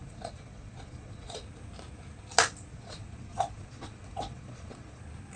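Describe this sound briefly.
A person bites into a raw purple eggplant coated in chili sambal and chews it with a crunch.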